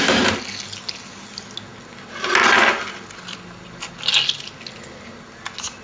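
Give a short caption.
Wet handling of artichokes in a ceramic bowl as half a lemon is rubbed over them to stop them blackening.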